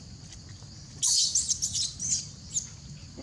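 Long-tailed macaques screeching: a cluster of loud, high-pitched shrieks starts about a second in, and another begins just before the end. A steady high hiss runs beneath them.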